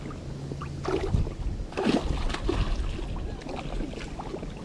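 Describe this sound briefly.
Wind buffeting the microphone over choppy river water lapping and slapping against a float tube.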